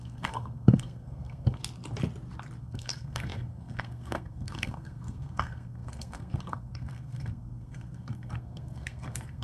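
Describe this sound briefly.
Slime being squeezed, folded and stretched by hand.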